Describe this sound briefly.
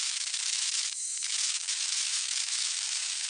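Dense, steady crackling hiss full of short sharp clicks, all high-pitched with no low end, and a few brief louder patches.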